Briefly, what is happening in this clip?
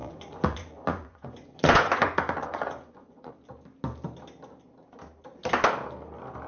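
Foosball table in play: quick, irregular clicks and knocks as the ball is struck and passed between the plastic men and the rods knock about.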